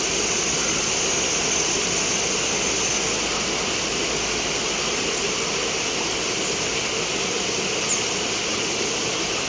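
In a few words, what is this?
ambient noise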